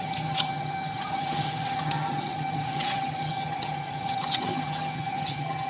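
A few light, sharp clicks of a cooking utensil against a pan, over a steady hum and a thin constant whine.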